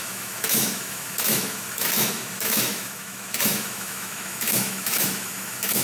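1940s IBM Electromatic electric typewriter typing one key at a time: about a dozen separate typebar strikes against the platen, roughly one a second or faster, over the steady hum of its running motor. The keys are being tested one by one, and the strikes print pretty light.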